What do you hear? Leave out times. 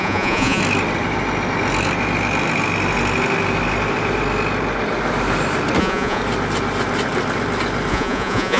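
Excavator's diesel engine running steadily as its arm works a bale-grabbing attachment.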